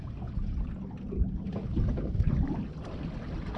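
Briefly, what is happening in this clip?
Steady low rumble and water noise of a small fishing boat drifting at sea.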